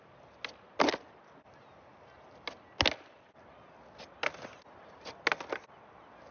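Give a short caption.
Skateboard on rough asphalt.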